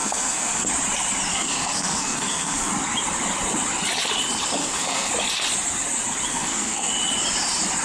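A cast net thrown from the bank lands on a flowing river with a short splash about four seconds in, followed by a second splash about a second and a half later, over the steady rush of the river and a constant high hiss.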